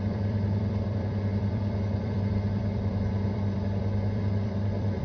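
Fuel station pump running with a steady low hum as it fills a campervan's tank.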